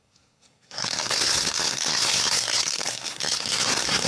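Loud, dense crinkling and rustling of something handled right at the microphone, starting about a second in.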